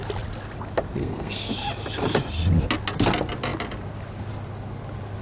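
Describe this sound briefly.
Largemouth bass being scooped into a landing net beside a boat.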